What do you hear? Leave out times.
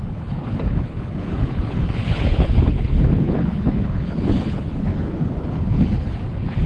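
Strong wind buffeting the microphone as a Drascombe Lugger sails fast in fresh wind.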